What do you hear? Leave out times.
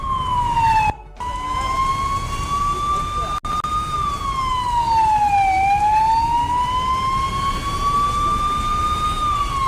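Ambulance siren wailing.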